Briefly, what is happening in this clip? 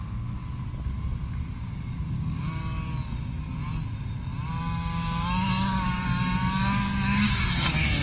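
Small two-stroke gas engine of a Losi DBXL large-scale RC buggy, revving up and down in quick bursts as it is driven over the jumps.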